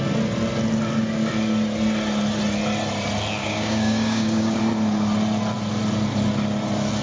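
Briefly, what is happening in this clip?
Demolition-derby minivan engines running in a steady, loud drone.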